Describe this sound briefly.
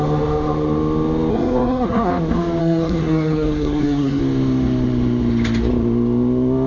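Kawasaki ZX-10R's inline-four engine on the move.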